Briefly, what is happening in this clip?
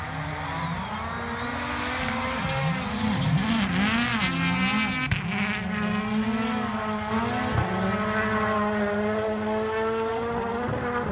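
Rally car engines revving hard, climbing and dropping in pitch with gear changes.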